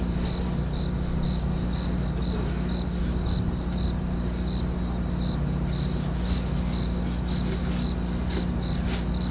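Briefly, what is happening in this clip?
Crickets chirping steadily in a high, rapidly pulsing trill, over a low steady hum.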